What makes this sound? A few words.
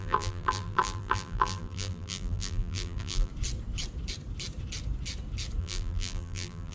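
ratchet wrench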